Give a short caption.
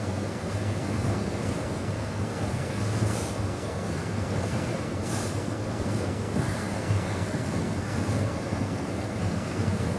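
Keikyu electric train rolling slowly through an automatic train washer, with a steady low rumble from the train and the washer's spinning side brushes.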